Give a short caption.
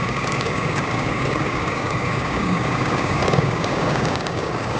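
HO-scale model freight train rolling past: a steady mechanical whir from the locomotive's motor and gears and the wheels running on the track. Scattered sharp clicks come from the rolling stock.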